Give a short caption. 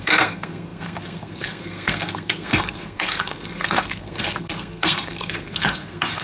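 A spatula stirring raw chicken pieces with wet spice paste and lemon juice in a plastic bowl.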